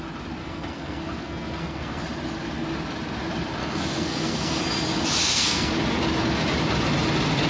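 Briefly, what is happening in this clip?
CC 201 diesel-electric locomotive hauling a passenger train into the station. Its engine and wheels grow steadily louder as it draws near and passes.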